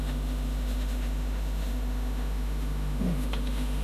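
Steady electrical mains hum, with faint rustles and light taps of paper being handled and pressed down onto card about three seconds in.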